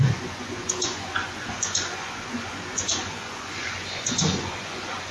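Computer mouse button clicks, faint, five of them roughly a second apart, most heard as a quick pair of ticks.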